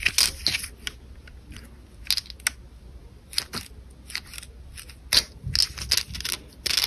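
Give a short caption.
Crinkly plastic wrappers on monkey-shaped lollipops rustling and tearing in bursts as they are handled and unwrapped, with a few sharp clicks in between.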